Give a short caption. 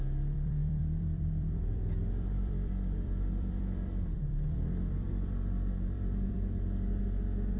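A vehicle's engine running hard while being driven, its pitch rising and falling with the throttle.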